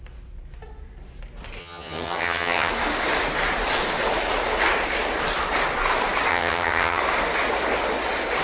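A moment of quiet, then audience applause starts about two seconds in and continues steadily.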